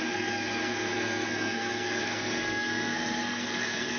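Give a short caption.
Metal lathe running with a steady motor hum and whine.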